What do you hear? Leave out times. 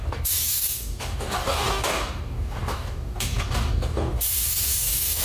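Compressed-air paint spray gun hissing in spells as the trigger is pulled.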